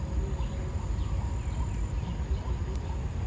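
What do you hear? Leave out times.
Rural outdoor ambience: a steady low rumble and a thin steady high whine, with a few faint, short animal calls scattered through.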